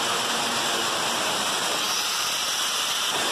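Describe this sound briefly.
Angle grinder's cutting disc cutting through the thin steel of a washing-machine spin drum: a steady, high, hissing grind that runs almost without break.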